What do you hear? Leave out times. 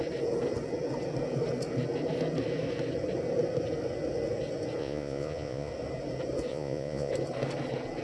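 Model train running steadily along the layout's track: the hum of its small electric motor and the rolling of its wheels on the rails, with faint irregular clicks.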